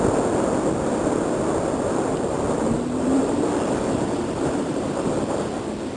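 Wind rushing over the microphone, with the faint drone of a distant Jodel D-18 light aircraft's engine, which rises briefly in pitch about two and a half seconds in.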